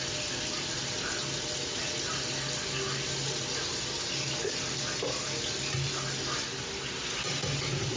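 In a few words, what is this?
kitchen noise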